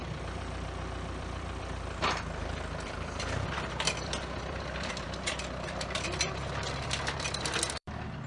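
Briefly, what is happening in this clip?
Tractor diesel engine running steadily under a front-loader log grapple at work, with scattered sharp clanks and knocks from the grapple and log.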